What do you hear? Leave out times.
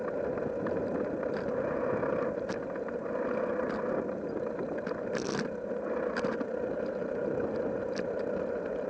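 Bicycle rolling along a paved path.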